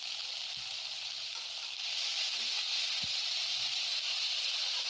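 Chopped onion, chillies and chana dal sizzling steadily in hot oil in a steel kadai, a little louder from about two seconds in.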